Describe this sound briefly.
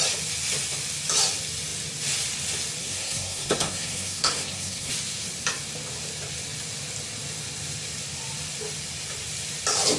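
Cauliflower, carrot, onion and green chilli sizzling in a hot metal pan with a steady hiss.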